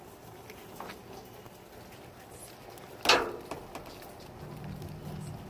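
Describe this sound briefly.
Trash being handled in a steel dumpster.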